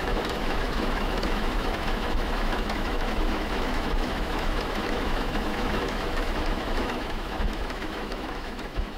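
Steady rain falling, an even hiss, slowly fading out toward the end.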